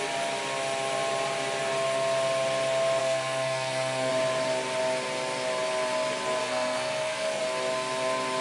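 Machine motor running steadily: a whine of several steady tones over an even hiss.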